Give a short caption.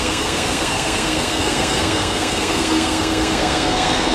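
Gleaner combines running while harvesting.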